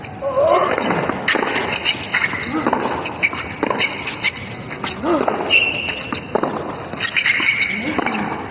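Tennis rally on a hard court: the ball struck by racquets and bouncing, with players' footsteps between shots, as a string of sharp knocks spread through the whole stretch.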